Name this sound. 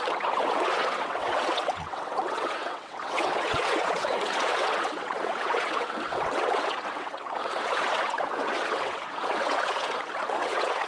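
water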